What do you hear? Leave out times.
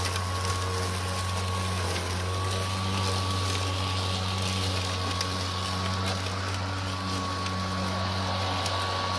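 Greenworks Pro 60-volt brushless 21-inch cordless lawn mower running steadily while cutting tall, thick grass and weeds. A low hum from the spinning blade sits under a steady high whine from the electric motor.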